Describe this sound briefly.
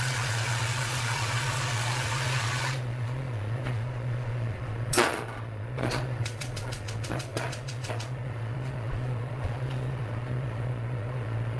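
Kitchen sounds under a steady low hum: a few knocks of cookware.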